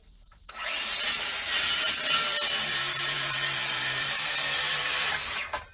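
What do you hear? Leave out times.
Cordless power tools working wooden roost boards: a circular saw cutting and a drill driving screws.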